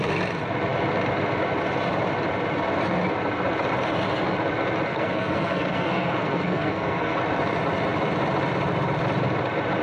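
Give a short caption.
Wood lathe running while a hand-held turning chisel cuts a spinning wooden spindle: a steady scraping of the tool on the wood over the lathe motor's hum.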